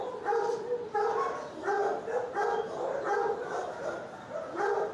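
Shelter dogs barking in the kennels: a string of short barks roughly every two-thirds of a second, with a brief lull near the end.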